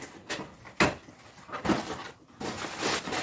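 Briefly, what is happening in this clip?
Cardboard box being opened by hand and a water bottle pulled out in its plastic wrapping.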